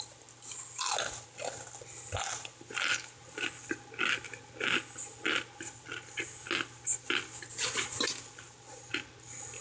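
Chewing and biting into a hard, microwaved chunk of laundry starch: a loud crisp crunch about a second in, then a steady run of sharp crunches about twice a second that stop shortly before the end.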